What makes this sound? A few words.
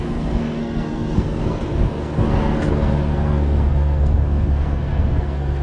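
engine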